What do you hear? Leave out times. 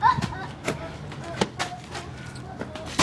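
Children playing outdoors: brief voices and shouts, with a few sharp, irregularly spaced knocks in between.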